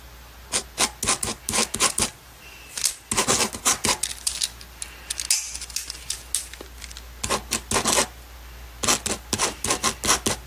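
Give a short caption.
Pen writing on paper: quick, scratchy strokes in bursts with short pauses between them, over a steady low hum.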